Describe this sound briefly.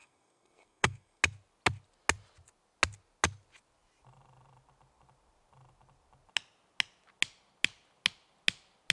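Hatchet poll hammering wooden tent stakes into the forest floor. First come a few spaced blows with a dull thud.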